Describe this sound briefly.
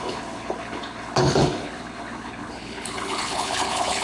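Homemade chicken broth being poured from a pot through a strainer into a pan: a steady stream of liquid splashing.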